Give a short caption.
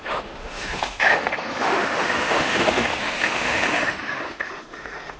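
Skis scraping and carving on firm groomed snow, a rough hiss that rises and falls in long surges.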